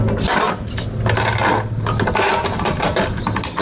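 Irregular metallic clinks and rattles as a fan puller and the metal blade of an AC condenser fan, just pulled off the motor shaft, are handled.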